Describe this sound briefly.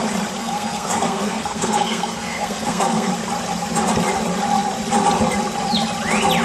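A steady thin stream of water from a mini water pump's clear plastic tube, splashing onto plastic toys and sand, over a steady hum.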